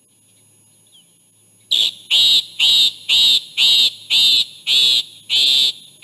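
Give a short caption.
Loggerhead shrike calling in an agitated bout.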